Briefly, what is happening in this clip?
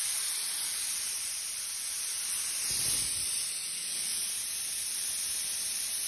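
HVLP spray gun blowing compressed air with its trigger held open: a steady hiss. The air is supplied by two combined compressors, and the pressure is holding.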